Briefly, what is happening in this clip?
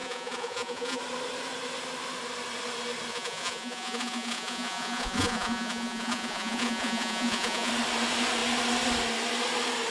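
Buzzing drone of the GL-10 Greased Lightning tilt-wing aircraft's ten propellers in flight.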